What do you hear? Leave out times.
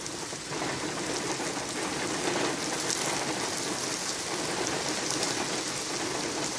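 Heavy monsoon rain pouring onto pavement and the car, a steady dense hiss.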